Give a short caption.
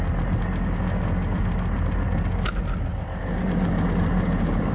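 Small boat's engine running steadily under way, with water rushing along the hull.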